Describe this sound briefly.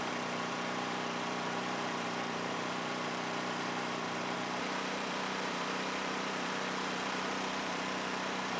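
Portable generator engine running steadily at constant speed, powering the heating iron of a plastic pipe fusion machine.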